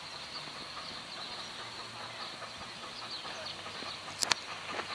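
Distant steam locomotive approaching, heard as a faint steady rumble under open-air background noise. From about two-thirds of the way through, a series of sharp close taps, roughly two a second, stand out as the loudest sounds.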